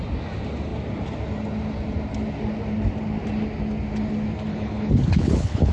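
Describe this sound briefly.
Sea waves breaking and washing over a pebble beach, with wind on the microphone.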